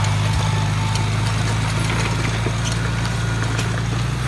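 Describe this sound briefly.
Farmall Cub tractor's small four-cylinder flathead engine running steadily at a low, even speed.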